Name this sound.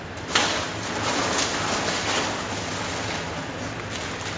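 packaging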